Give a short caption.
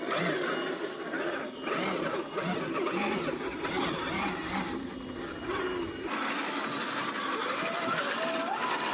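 Electric motors and geared drivetrains of 1/10 scale RC crawlers whining under load as they climb a loose dirt hill, tyres spinning and spraying dirt and gravel.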